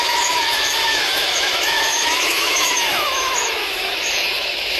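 Torro 1/16-scale RC Sturmtiger tank driving, its electric drive motors and gearboxes whining over a steady hiss. The whine rises and falls with speed, then glides down and fades about three seconds in.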